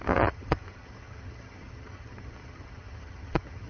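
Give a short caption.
Surface noise of an old film soundtrack: steady hiss over a low hum.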